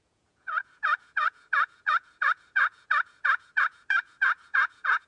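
Turkey friction pot call worked with a wooden striker, giving a run of about fourteen evenly spaced yelps at close to three a second, each note breaking from a higher pitch down to a lower one, in imitation of a hen turkey.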